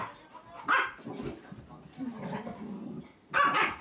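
Puppies barking during play: a sharp bark about a second in, a smaller one just after, and a louder double bark near the end.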